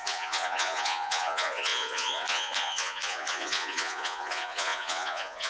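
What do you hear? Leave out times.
Congregation clapping in a quick, steady rhythm for a praise break in a Pentecostal service, with faint voices calling out over the claps.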